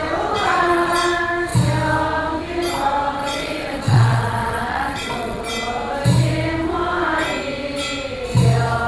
Longshan Temple, 台北市, Taiwan - Chant Buddhist scriptures
Taipei City, Taiwan